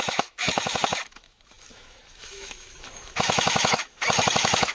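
Airsoft rifle firing rapid full-auto bursts: two short bursts in the first second, a lull of about two seconds, then two more bursts.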